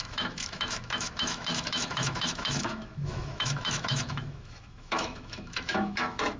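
Ratchet wrench and socket clicking in quick strokes, about five clicks a second, as a bolt is backed out. The clicking pauses around the middle and starts again in the last two seconds.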